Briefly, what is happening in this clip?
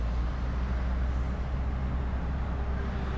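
Steady low diesel rumble heard inside a Scania S500 truck cab, its V8 engine running, with an even haze of heavy traffic noise around it.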